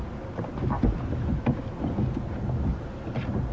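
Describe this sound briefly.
Inside a car driving through heavy rain: the low rumble of the moving car and rain on the windscreen, with scattered knocks and taps.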